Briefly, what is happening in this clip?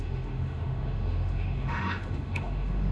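Chickens clucking.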